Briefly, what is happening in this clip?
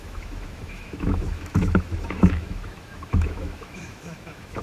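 Water slapping against a plastic fishing kayak's hull in choppy sea, with irregular knocks and thumps.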